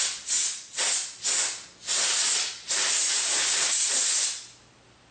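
Can of compressed air duster spraying through its straw in four quick puffs, then two longer blasts, the last about a second and a half long, blowing dust out of a night-vision eyepiece.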